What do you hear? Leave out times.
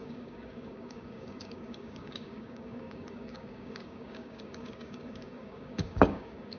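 Screwdriver turning screws out of a small-engine carburetor: faint metallic clicks and ticks.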